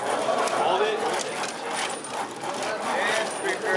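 Shake table shaking a wooden model tower, which rattles and clicks continuously, with people's voices over it.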